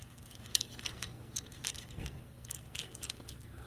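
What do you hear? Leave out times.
Plastic parts of a Transformers Studio Series Leadfoot action figure clicking and rattling as hands twist and shift them during transformation.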